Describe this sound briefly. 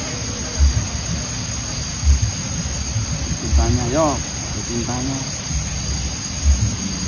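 Steady high-pitched insect chorus.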